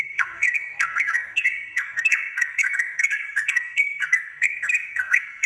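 Sooty-headed bulbul (trucuk) singing a loud, rapid, unbroken string of short chirping notes, many of them sliding downward, about three a second. It stops shortly before the end.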